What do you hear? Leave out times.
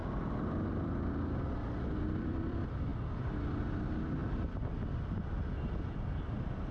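Steady low rumble of a vehicle driving along a road, engine and tyre noise mixed, with the engine note swelling briefly now and then.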